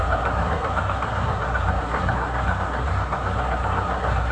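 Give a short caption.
Detroit Diesel 8V-71 two-stroke V8 diesel bus engine idling steadily.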